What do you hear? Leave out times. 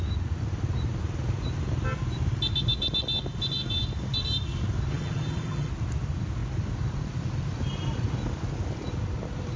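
Steady low rumble of riding a motorbike through city traffic.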